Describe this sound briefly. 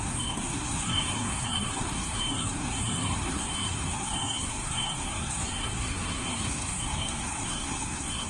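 DAF CF articulated truck reversing slowly, its diesel engine running low and steady while a high-pitched reversing alarm beeps at a regular pace.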